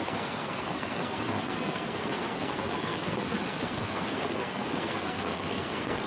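Steady rain falling on a waterlogged ploughed field, a dense hiss of drops striking the puddled furrows.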